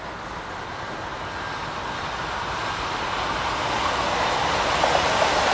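Freight train approaching on the line, its running noise growing steadily louder, with a faint steady whine above it.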